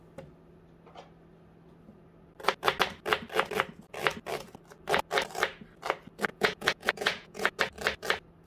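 Kitchen knife slicing an onion on a plastic cutting board: a rapid run of sharp cuts, about three or four a second, starting about two and a half seconds in and stopping shortly before the end.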